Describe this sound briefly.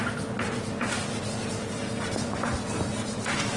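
Writing on a board: faint, irregular taps and short scratches as the words and symbols go up, over a steady low room hum.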